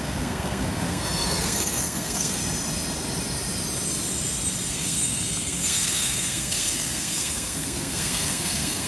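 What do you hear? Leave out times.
Freight cars rolling past on a curve: a steady rumble of wheels on rail, with high thin wheel squeal that comes and goes in stretches as the wheel flanges grind through the curve.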